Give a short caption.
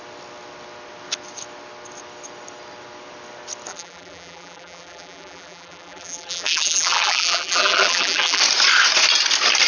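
Broken laptop parts clattering and clinking as they are handled.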